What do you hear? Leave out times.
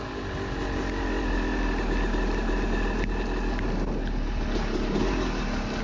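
Yamaha YZ250 two-stroke dirt bike engine under way at road speed, its pitch rising and falling as the throttle and gears change.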